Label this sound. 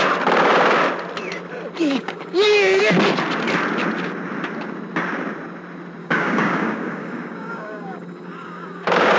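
gunfire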